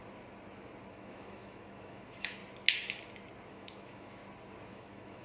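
Two short, sharp taps about half a second apart, the second louder and ringing briefly, over a faint steady hum.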